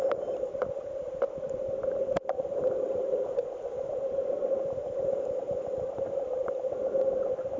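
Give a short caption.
Underwater sound picked up by a submerged camera.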